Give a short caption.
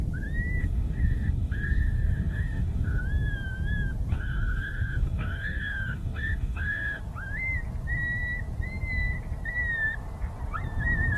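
A predator call plays a long series of high, whining, yelping animal calls.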